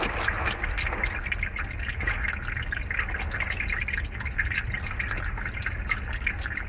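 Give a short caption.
Small stream of water trickling steadily over rocks, with a few brief sharp ticks scattered through it.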